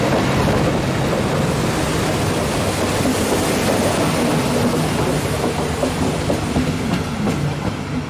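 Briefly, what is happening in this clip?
Intercity train hauled by a DB class 101 electric locomotive rolling past close by.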